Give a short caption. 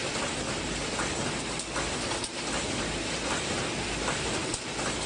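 Automatic welded wire mesh machine running: a steady mechanical clatter from the machine working, with a crackle as the row of resistance-welding electrodes sparks across the wires.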